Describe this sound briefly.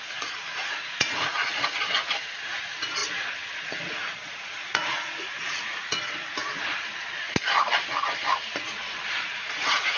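Chicken pieces sizzling in a wok while a metal spoon stirs and scrapes them around the pan.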